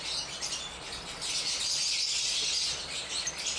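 Caged lovebirds chattering and chirping together in a dense, high twittering that swells about halfway through.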